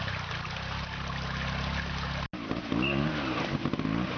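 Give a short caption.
Trials motorcycle engine running at low revs as the bike climbs a rocky creek bed, the revs rising and falling unevenly in short blips.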